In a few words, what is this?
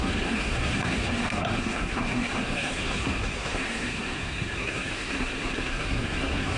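bicycle freehub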